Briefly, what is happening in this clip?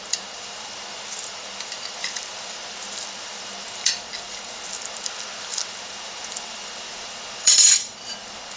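A metal knife and spoon clinking and scraping against a plate while a set gelatin dessert is cut and scooped. There are about a dozen scattered sharp clicks.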